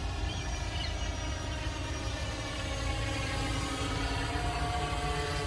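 Quadcopter drone flying overhead: its propellers and motors give a steady multi-tone hum and buzz that shifts slowly in pitch and grows a little louder as it comes nearer.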